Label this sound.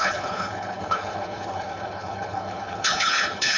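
ladle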